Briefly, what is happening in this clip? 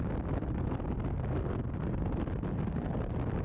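Steady wind rushing over the microphone of an Indian Springfield motorcycle at riding speed, with engine and road noise mixed in underneath.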